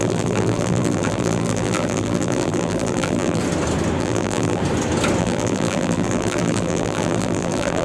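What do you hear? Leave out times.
Long factory conveyor belt running.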